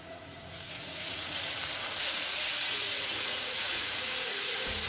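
Chopped tomato and onions frying in hot oil in a kadai, a steady sizzle that builds about a second in and gets louder a little after two seconds, while being stirred with a spoon.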